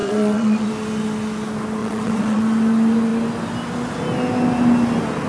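Motor of a Skywing 55-inch Edge 540T RC aerobatic plane droning in flight overhead. The pitch holds steady but shifts slightly up and down as the throttle changes through its manoeuvres.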